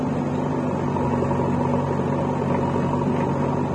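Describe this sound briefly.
Diesel engines of a tractor and a JCB 3DX backhoe loader running together in a steady drone, the engine note shifting slightly a couple of times.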